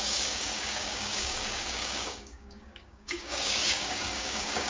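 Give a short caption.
Handheld fan-type rainfall shower head spraying water onto tiles.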